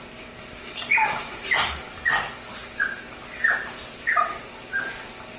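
Pug puppy whining to beg for food: a string of about eight short, high-pitched cries, each falling in pitch, starting about a second in.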